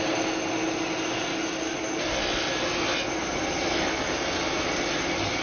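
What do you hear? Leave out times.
Wooden handle blank for a meat cleaver being sawn and rubbed by hand: a steady scraping of wood, with a faint high steady whine behind it.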